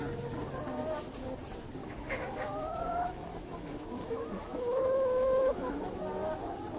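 Brown laying hens in wire battery cages clucking and calling, with a series of short calls and a louder drawn-out call about four and a half seconds in.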